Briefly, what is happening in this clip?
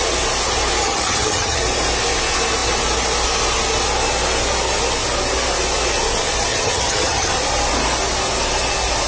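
Handheld hair dryer blowing steadily, with a constant airy rush and a thin high whine, as it dries short hair.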